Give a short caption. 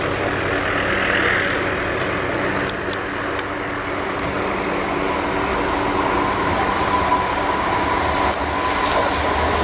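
Amtrak ACS-64 electric locomotive and its passenger cars approaching at speed: a steady low hum for most of the time.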